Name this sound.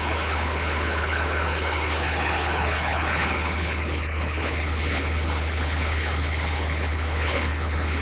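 torch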